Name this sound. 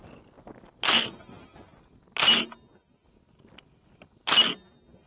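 rifle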